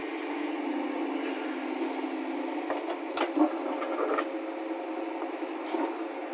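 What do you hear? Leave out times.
JCB 3DX backhoe loader digging with its diesel engine running steadily, broken by a few sharp knocks and clanks from the bucket and arm working the ground.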